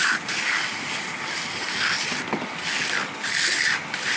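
Hand trowel scraping and swishing over wet concrete along the form edge in several uneven strokes, smoothing the slab's surface.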